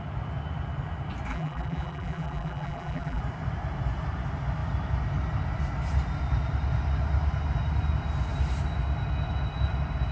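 Freight cars rolling slowly past: a low steady rumble of steel wheels on rail, growing a little louder about halfway through, with a faint thin high squeal from the wheels and three light clicks.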